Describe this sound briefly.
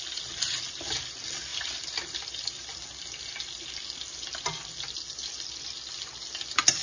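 Pot of rice porridge with chicken at a rolling boil, giving a steady bubbling hiss.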